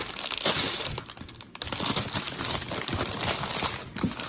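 Clear plastic bag of LEGO bricks crinkling and crackling as hands handle it and pull it open, with many short clicks.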